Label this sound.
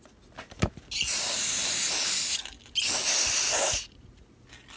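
spray paint can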